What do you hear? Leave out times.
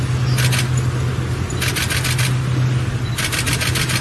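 Three short bursts of rapid camera shutter clicks, a still camera firing in continuous-shooting mode, over a steady low hum and hiss.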